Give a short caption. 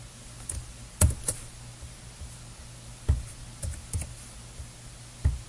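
About ten separate clicks from a computer mouse and keyboard, scattered unevenly with a couple close together, over a faint steady low hum.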